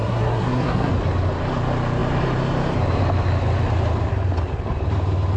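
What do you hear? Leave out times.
Honda CB500X motorcycle under way, its 471 cc parallel-twin engine running under heavy wind rush on the microphone.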